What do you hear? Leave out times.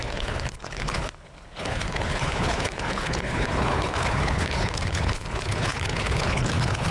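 Twin-engine jet airliner climbing out after takeoff at full thrust, a heavy low rumble, under heavy rain crackling close to the microphone.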